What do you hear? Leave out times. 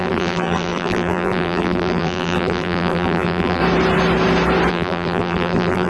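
Industrial sawmill machinery, the log carriage and band saw, running: a steady mechanical din with a constant low hum that holds unchanged.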